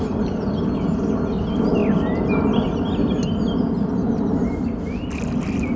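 Jet airliner passing overhead: a steady low drone, with small birds chirping over it. A brief splash about five seconds in as the hooked catfish breaks the surface.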